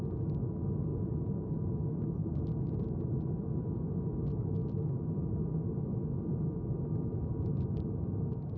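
Cabin noise of an ATR 72-600 on final approach: its twin Pratt & Whitney Canada PW127-series turboprops and propellers give a steady drone with rushing airflow and a constant propeller hum. A few faint clicks are heard over it.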